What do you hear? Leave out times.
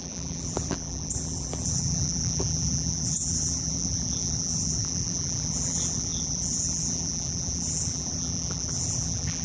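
Chorus of insects.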